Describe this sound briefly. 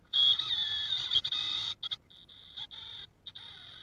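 Drill press boring out the stripped knob hole in the cast-iron body of a Stanley No. 45 combination plane.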